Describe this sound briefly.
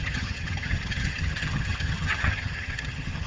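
Mountain bike riding fast down a loose gravel trail: tyres rumbling over the stones with the bike rattling, and wind buffeting the microphone.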